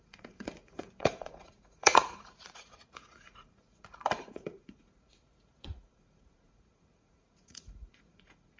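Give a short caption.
Hands handling plastic makeup containers, a shell-shaped plastic compact and a nail polish bottle, making irregular clicks, taps and plastic clatter.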